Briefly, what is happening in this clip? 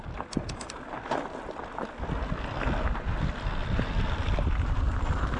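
Mountain bike tyres rolling over a dry dirt and gravel trail.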